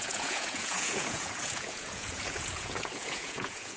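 Sea water sloshing and splashing against the hulls of small wooden outrigger fishing boats, with a few light splashes, over a steady rush of wind on the microphone.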